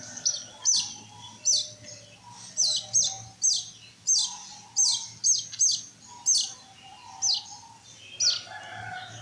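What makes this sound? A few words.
canary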